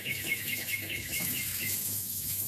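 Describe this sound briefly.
Water spraying from a garden hose nozzle onto a car's bonnet, rinsing off the cleaning solution.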